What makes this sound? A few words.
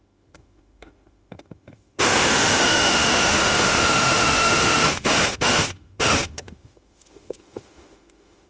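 power ratchet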